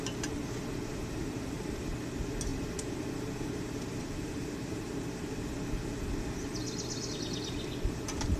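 Steady low rumble of a running forge, with a few faint sharp metallic clicks and a brief fast high ticking about seven seconds in.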